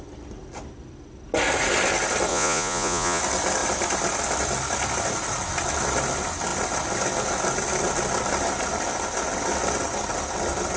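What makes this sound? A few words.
fidget spinner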